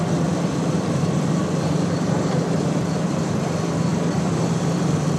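Steady hum of a Mumbai suburban electric train standing at the platform, its onboard equipment droning low and unchanging over a wash of station noise.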